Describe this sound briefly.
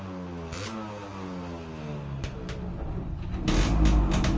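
Yamaha RX100's single-cylinder two-stroke engine being blipped repeatedly, each rev dropping back down in pitch toward idle, with the occasional sharp crack.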